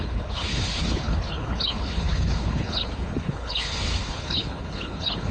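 Small birds chirping: short, high, downward-sliding chirps, one or two at a time at uneven intervals, over a steady low rumble.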